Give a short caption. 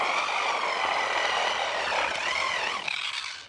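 Power drill spinning an adjustable circle hole cutter through a pine board, its motor whine rising and falling as the cutter bites into the wood.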